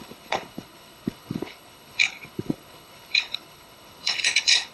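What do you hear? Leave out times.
A spoon clinking lightly against a ceramic plate while cutting into a piece of cake.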